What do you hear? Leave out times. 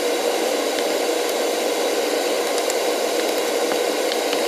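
A wooden spatula clicks and knocks now and then against a frying pan as a stir-fry is tossed and stirred, over a steady whooshing noise with a constant low hum.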